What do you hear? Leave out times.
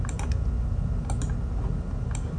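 Computer keyboard and mouse clicking: about a dozen short, sharp clicks at irregular intervals, several in quick pairs, over a faint low hum.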